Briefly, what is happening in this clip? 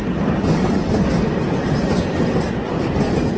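Freight train of open box wagons behind a TRAXX electric locomotive passing at close range, its wheels clattering over the rail joints.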